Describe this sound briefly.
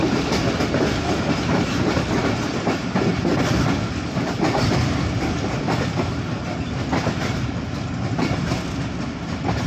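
A moving passenger train heard from inside a carriage: the steady rumble of its wheels on the track, with repeated clicks as they cross rail joints.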